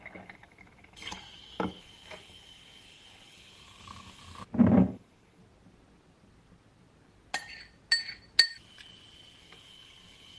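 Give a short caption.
Almond milk poured from a carton into a glass jar, with a steady high ring as the glass fills.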